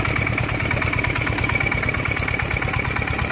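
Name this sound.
hand tractor engine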